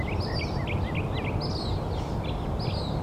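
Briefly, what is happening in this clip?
Small birds chirping: many short, quick chirps and upswept whistles, over a steady low rumble.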